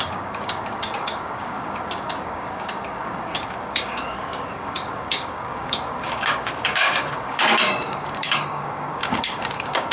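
Sharp irregular clicks from the oven's spark igniter as the gas pilot is being lit, over a steady hiss. The clicks come faster, with handling rustle, around six and a half to seven and a half seconds in and again near the end.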